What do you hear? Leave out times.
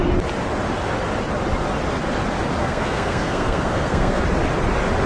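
Steady rush of tyre, road and wind noise from inside an Ashok Leyland coach moving on a rain-wet road.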